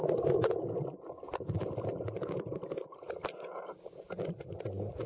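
Muffled underwater sound of pool water, heard by a submerged microphone: a low rumble and gurgling of stirred water and bubbles, with scattered small clicks. It is loudest in the first second, as the microphone plunges under.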